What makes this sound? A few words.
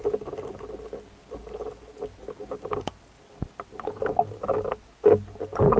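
underwater clicks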